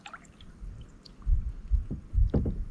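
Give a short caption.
Kayak paddle strokes in calm water, with drips and small splashes off the paddle blade and a few low thumps.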